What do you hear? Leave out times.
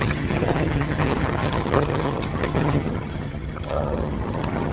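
Mountain bike riding fast down a dirt trail: wind buffeting the camera microphone over the rolling noise of the tyres on dirt and leaves.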